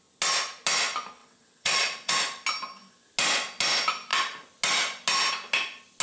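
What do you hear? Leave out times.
Hand hammer striking red-hot steel on an anvil.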